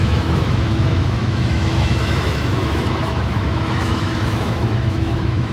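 Double-stack intermodal freight cars rolling past close by: a steady low rumble of wheels on rail, easing slightly near the end.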